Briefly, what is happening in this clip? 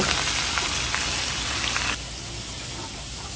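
Whole snapper deep-frying in a pan of hot oil: a steady, dense sizzle.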